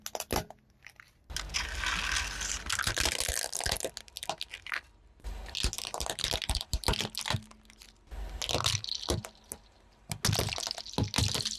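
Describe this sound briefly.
Objects cracking and crunching as they are crushed under a car tyre, one burst after another with short pauses between them.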